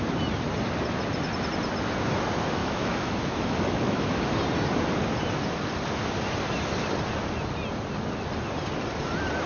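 Ocean surf washing steadily onto a beach, an even rushing with no distinct breaks, with a few faint high chirps now and then.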